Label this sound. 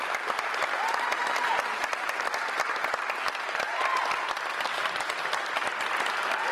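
audience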